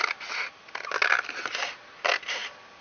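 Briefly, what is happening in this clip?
Scissors cutting through a strip of thin white card.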